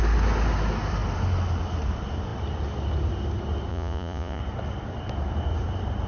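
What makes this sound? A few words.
car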